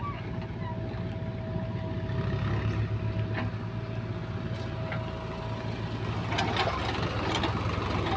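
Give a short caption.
JCB 3DX backhoe loader's diesel engine running steadily while it digs and loads soil, with a tractor's diesel engine running alongside.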